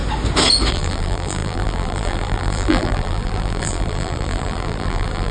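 Diesel engine of an Alexander Dennis Enviro 400 double-deck bus running, heard from inside the passenger saloon as a steady low rumble. Two sharp knocks come through, about a half and two and a half seconds in.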